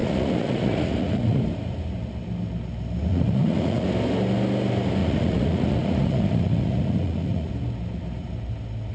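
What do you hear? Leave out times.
1964 Ford Galaxie's V8 engine, under an open hood, being revved several times, its pitch rising and falling with each rev.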